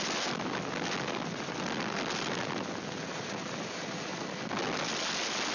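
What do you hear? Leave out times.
Snowmobile running at high speed, its engine largely buried under heavy wind buffeting on the microphone that swells and eases in gusts.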